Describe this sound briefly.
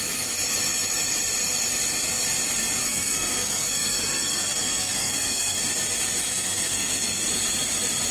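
Fiber laser welding machine running a continuous weld along the seam of a rotating stainless steel ball.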